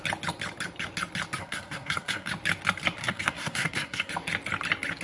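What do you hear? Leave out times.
Eggs being beaten in a bowl.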